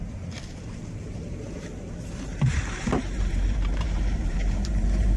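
Two sharp knocks about half a second apart, near the middle, and faint rustling as gear is moved about in the back of a vehicle during a search. Under them runs a low steady rumble that grows louder about halfway through.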